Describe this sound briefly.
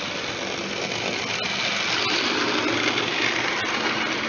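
Model Class 50 diesel locomotive hauling a train of coaches along the track.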